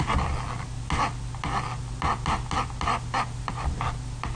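Metal palette knife scraping and tapping on a palette as it mixes black into yellow oil paint, in quick, irregular strokes, several a second.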